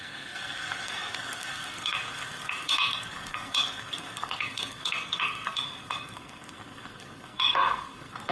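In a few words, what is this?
frying egg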